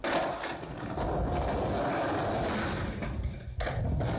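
Skateboard wheels rolling over concrete paving as the rider pushes off and rides toward a small concrete ramp, with a sharp clack a little under four seconds in.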